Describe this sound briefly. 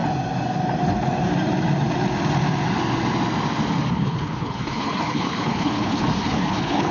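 Takeuchi TL12V2 compact track loader's diesel engine running steadily under work, its pitch rising and falling again and again as the machine drives, turns and works its bucket.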